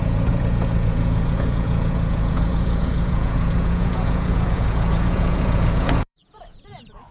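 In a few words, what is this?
vehicle engine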